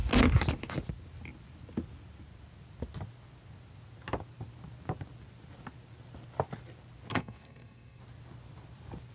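Handling noise from a hand-held phone camera: a loud rustling clatter in the first second, then a faint low hum with a few short, scattered clicks about once a second.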